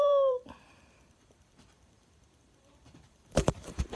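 A person's long held hummed note that ends about half a second in with a slight drop in pitch. Near silence follows, then a few sharp knocks and clicks near the end.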